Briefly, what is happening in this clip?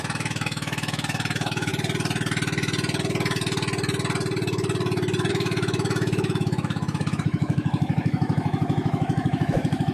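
Small boat engine running steadily with a rapid, even beat.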